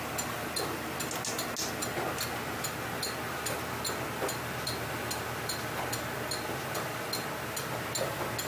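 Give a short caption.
Antique English eight-bell chiming clock movement ticking, a fast, even tick from its escapement.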